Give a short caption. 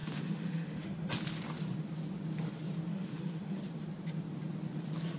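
A kitten batting a polka-dot cat toy ball with a bell inside: the bell jingles in short bursts as the ball rolls and is pawed.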